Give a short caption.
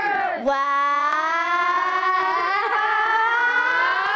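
Group of children shouting together: a brief shout.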